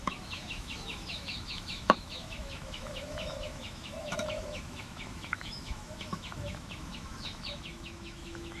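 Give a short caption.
Spiral-cut potatoes deep-frying and sizzling in hot oil.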